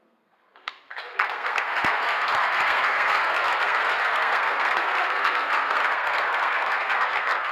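An audience applauding: after about a second of quiet, a few scattered claps, then full, steady applause from many hands.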